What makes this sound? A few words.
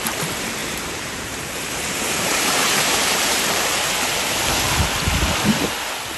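ocean waves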